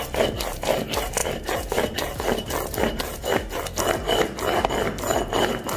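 Stone roller rubbing and scraping back and forth over a flat stone grinding slab (sil-batta), in repeated strokes, mashing peanut, green chili and onion into a coarse wet paste.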